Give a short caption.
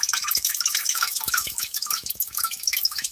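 Water bubbling and dripping in a small glass aquarium: a dense, steady patter of tiny splashes and bursting bubbles.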